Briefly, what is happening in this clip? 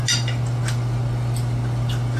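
Chopsticks and a metal spoon clicking against ceramic bowls and plates during a meal.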